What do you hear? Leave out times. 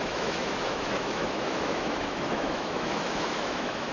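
Steady rush of wind and breaking surf.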